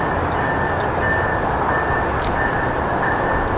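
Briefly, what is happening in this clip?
Grade-crossing warning bell ringing rapidly and steadily over a constant background rumble, with a passenger train approaching from a distance.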